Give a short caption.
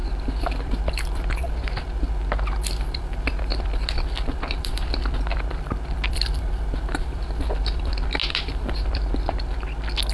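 Close-miked chewing and mouth sounds of a person eating soft coconut-milk cubes.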